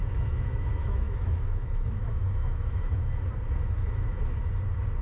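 Uijeongbu Light Rail train, a rubber-tyred VAL driverless car, running along its elevated guideway, heard from inside the car: a steady low rumble with a faint constant whine above it.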